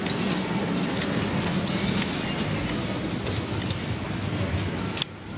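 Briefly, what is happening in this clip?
Steady rumble and low hum of an underground rail station, with scattered clicks and knocks such as footsteps.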